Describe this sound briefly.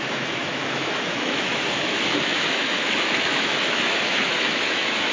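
Rain-swollen stream rushing steadily under a bridge, its floodwater flowing hard after a downpour.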